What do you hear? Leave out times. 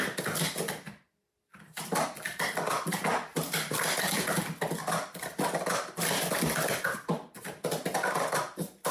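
Plastic sport-stacking cups clattering in fast runs of dense clicks and taps as they are stacked up into pyramids and brought back down on a mat.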